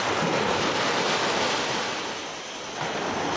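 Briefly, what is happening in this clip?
Small waves breaking and washing up a shallow sandy beach.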